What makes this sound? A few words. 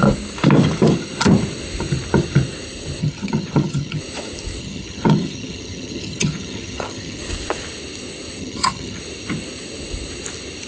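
cookware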